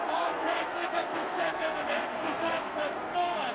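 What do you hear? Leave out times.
Football stadium crowd roaring and cheering a goal.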